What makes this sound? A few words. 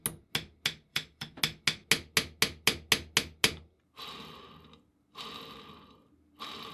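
hammer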